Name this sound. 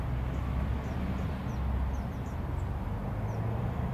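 wood stove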